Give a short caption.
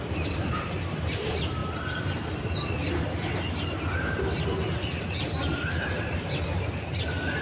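Birds chirping in short, scattered calls over a steady low background rumble.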